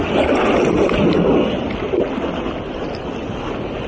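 Sea waves washing and splashing against shoreline rocks, with wind on the microphone; a wave surges loudest about a second in. A single sharp click sounds just after two seconds in.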